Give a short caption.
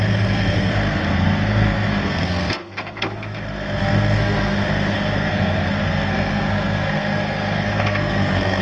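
John Deere 110 backhoe's 2.2-litre TNV88 four-cylinder diesel engine running steadily.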